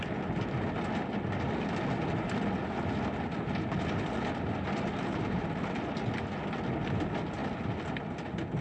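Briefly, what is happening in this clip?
Rain falling on a car's windscreen, heard from inside the car with the windscreen wipers running, over a steady low rumble.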